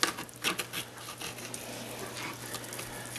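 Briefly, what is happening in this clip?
Kitchen knife cutting and scraping against a plastic cutting board while carving meat off a cooked turkey breast, with scattered clicks and taps.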